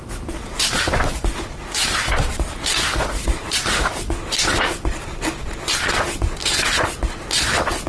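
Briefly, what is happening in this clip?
Pages of a paperback book being turned one after another by hand, each page giving a short papery swish and flap at an irregular pace.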